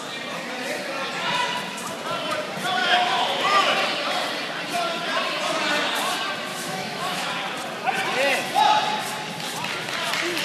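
Overlapping voices of spectators and coaches calling out and talking in a large, echoing sports hall, with a couple of louder shouts about seven and a half and eight and a half seconds in.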